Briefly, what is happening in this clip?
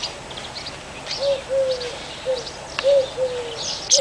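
Barn swallows twittering, with rapid chirps throughout.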